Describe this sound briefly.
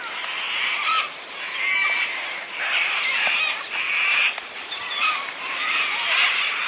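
A flock of birds calling and chattering at once, with many short squawks and chirps overlapping without a break.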